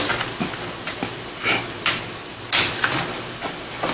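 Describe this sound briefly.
A USB cable's plug being handled and pushed into a laptop's USB port.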